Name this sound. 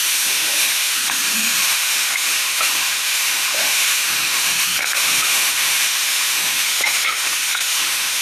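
table saw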